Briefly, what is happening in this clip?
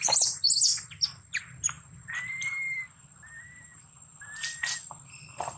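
Small birds chirping.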